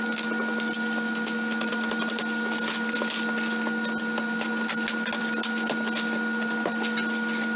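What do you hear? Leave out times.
Clear plastic shrink wrap crinkling and crackling in irregular sharp bursts as it is pulled off a cardboard box, over a steady low hum.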